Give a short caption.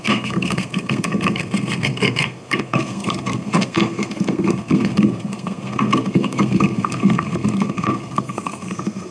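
Screwdriver turning screws out of a tire inflator's plastic casing, with the case handled on a wooden table.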